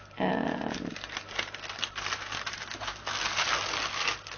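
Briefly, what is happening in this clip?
Clear plastic protective film on a diamond painting canvas crinkling and rustling as it is picked at and peeled back.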